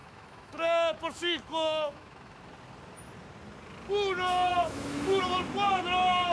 Bus Station Reloj de Flores - Sapo announcing the buses and the time between each one
The Sapo in Chile is the guy who announce the time between two buses of the same line, so they can slow down or speed up to get more passengers. The bus driver give them a tip for their help. You can find sapo at different bus station in the cities of Chile. Here is Andres, a sapo from Reloj de Flores, Viña del Mar. This sounds as been recorded for the project El Placer de Oír, a workshop of sound recording for blind people who choose the sound they wanted to listen to, and present them in a sound installation in the museum Centex.